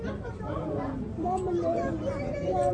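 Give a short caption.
People talking and chattering, among them a high-pitched voice, most likely a child's; the words are not made out.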